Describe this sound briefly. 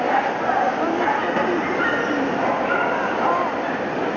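Dogs yipping and barking repeatedly over a constant murmur of many voices in a crowded hall.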